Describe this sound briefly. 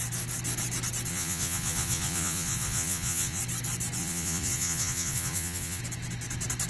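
Colored pencil scratching on paper in rapid back-and-forth shading strokes.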